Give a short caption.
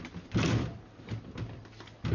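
Metal clunks and clatter as large pliers grip and turn the threaded end cap of a forklift power steering cylinder lying on a steel table. It comes in three bursts.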